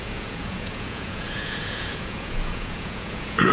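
A man breathing close to the microphone over quiet room tone: a soft exhale around the middle, a small click, then a short, sharp breath through the nose near the end, the loudest sound here.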